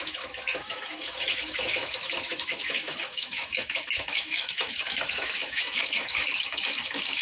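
Alcohol pouring steadily from a 2-litre plastic bottle into a plastic bucket of used cooking oil, a continuous splashing trickle.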